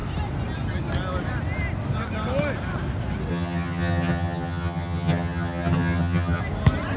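Distant voices of players and spectators calling out across an open soccer field, over a steady low rumble. A couple of sharp knocks stand out near the end.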